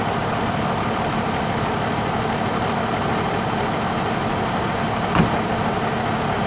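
Fire engine's diesel engine idling steadily at the roadside, with a single sharp knock about five seconds in.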